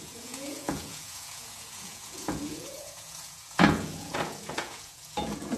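Butter-coated grilled cheese sandwiches sizzling steadily in a hot ridged grill pan on medium-low heat, broken by about five light knocks as the sandwiches are handled and turned on the pan, the loudest about four seconds in.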